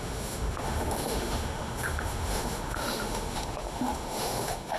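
A plastic scraper worked along the joint between a Toyota Tacoma's plastic fender flare and the body, making scattered small clicks and scrapes as it slices through the foam double-stick tape behind the flare.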